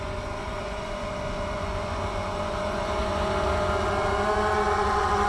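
Quadcopter drone's propellers humming steadily, a pitched whine with several overtones that grows louder and edges up in pitch as the drone comes down close.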